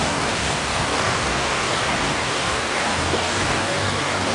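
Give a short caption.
A car wading through deep floodwater: a steady rush and splash of water thrown up along its side by the tyres.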